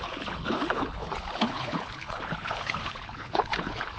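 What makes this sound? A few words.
fish splashing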